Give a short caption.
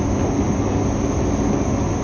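Steady background noise: an even hiss with a faint constant high-pitched whine running through it and no distinct sound event.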